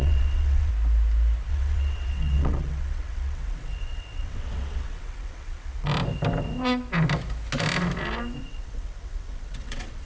cricket outside, exercising creaking with wooden doors inside